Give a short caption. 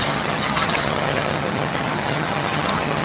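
Sheets of thin canal ice crackling and crunching against the steel hull of a laden motor barge as it breaks through, over the low steady hum of the barge's engine.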